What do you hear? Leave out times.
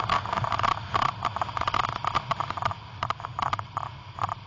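Jeep Grand Cherokee driving through deep snow, heard from a camera mounted low on the front bumper: the engine runs steadily under frequent crunches and knocks of snow and ruts against the front end.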